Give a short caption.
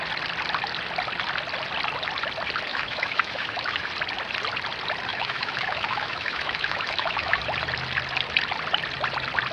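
Backyard pond water feature: a small waterfall spilling from an upper basin into the pond and a fountain splashing, a steady trickle with a fine patter of droplets.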